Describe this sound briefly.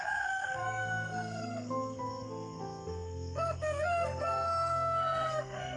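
Rooster crowing cock-a-doodle-doo again and again, about eight crows in a row, over a backing of slow sustained chords.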